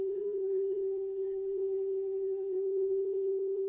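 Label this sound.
singing bowl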